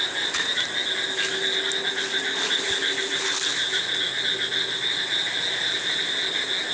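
Steady night chorus of crickets and frogs, a constant high-pitched trill with a lower steady buzz beneath it.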